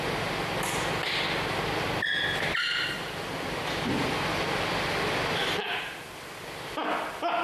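A steady hiss that cuts off suddenly about five and a half seconds in, with a few light clicks and brief high tones while multimeter probes are held against a lump of material, and a short voice sound near the end.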